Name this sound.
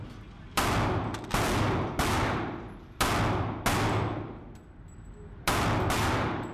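pistol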